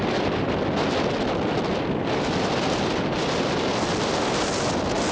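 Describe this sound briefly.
Wind blowing across the microphone.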